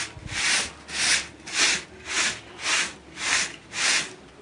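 A hand wiping the dry, lime-coated surface of a comal in quick back-and-forth strokes, about two a second, brushing off calidra (slaked lime) dust. It is a hissing rub that stops shortly before the end.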